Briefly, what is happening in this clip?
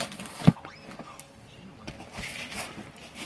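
Serrated knife sawing through a cardboard shipping box.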